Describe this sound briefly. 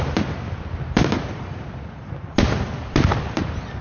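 Aerial fireworks shells bursting in a steady series of sharp bangs, each trailing off briefly.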